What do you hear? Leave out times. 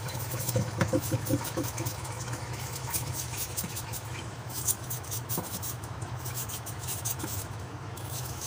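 A knife scraping and peeling the skin off fresh ginger root over a stainless steel sink: many small scrapes and clicks.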